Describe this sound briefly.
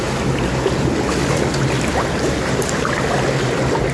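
Steady rush of water, like surf.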